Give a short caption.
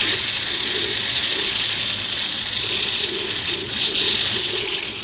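Clockwork motor of a vintage Marx toy car, freshly oiled with watch oil, clicking as it is handled and wound.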